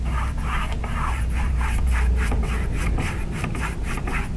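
Paintbrush scrubbing acrylic paint onto a hardboard panel in quick, even back-and-forth strokes, about four a second.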